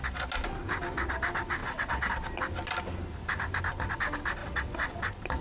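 Felt-tip Crayola marker scratching on a wooden popsicle stick in quick back-and-forth strokes, several a second, as stripes are coloured on, with a few sharper ticks of the tip against the wood.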